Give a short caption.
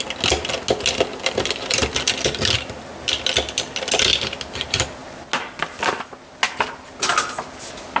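Ice cubes clinking and rattling against a straw and glass as the straw is pushed down into a glass packed with ice and blue lemonade: a rapid, uneven run of clicks. There is so much ice that the straw won't go in.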